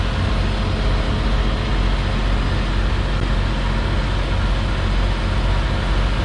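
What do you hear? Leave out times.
Semi-truck diesel engine idling steadily: a low, even drone that holds without change.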